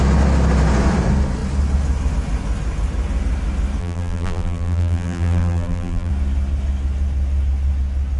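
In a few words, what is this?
van engine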